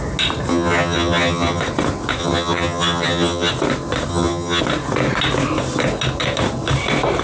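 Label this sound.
rolling pin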